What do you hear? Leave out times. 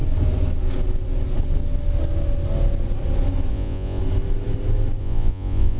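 A vehicle's engine and road noise heard from inside the cab while driving: a loud steady low rumble, with the engine note rising and falling as the vehicle speeds up and slows.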